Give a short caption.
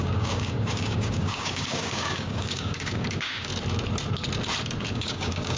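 Plastic display bezel of a laptop being unsnapped from its back cover: a dense, continuous crackle of snapping clips and flexing plastic.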